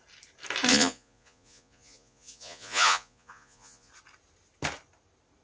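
A stylus pen being picked up and handled: a short scraping rustle about two and a half seconds in and a single sharp tap about four and a half seconds in. A brief voiced hum comes about half a second in.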